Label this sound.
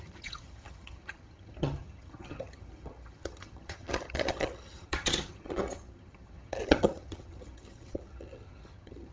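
spice bottle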